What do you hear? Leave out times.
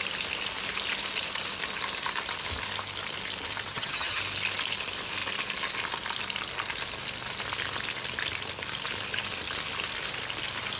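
Battered banana fritters deep-frying in hot oil in a wok: a dense, steady sizzle full of fine crackles, with a spatula stirring through the oil now and then.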